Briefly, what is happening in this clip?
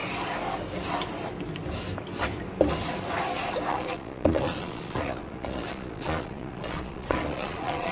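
Wooden spatula stirring semolina in hot ghee in a non-stick kadhai.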